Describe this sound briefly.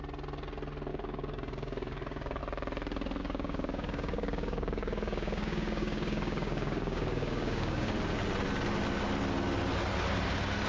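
Helicopter flying low overhead, its rotor and turbine running steadily.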